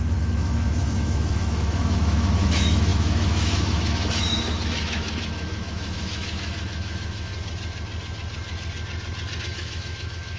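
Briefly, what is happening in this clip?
Freight train rolling past: double-stack container cars rumbling and clattering over the rails.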